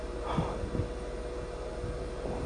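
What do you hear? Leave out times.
ARAID 3500 backup drive unit running with its replacement ARCTIC F8 Silent fan, just powered up.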